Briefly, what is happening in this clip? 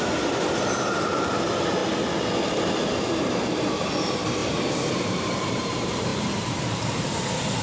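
Articulated electric tram approaching on street tracks: a steady rumble of wheels running on the rails, with a faint high whine that slowly glides in pitch.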